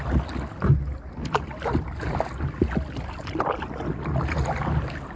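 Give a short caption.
Water splashing and lapping against a plastic paddleboard hull in irregular small splashes, as it is paddled across choppy water. Wind rumbles on the microphone.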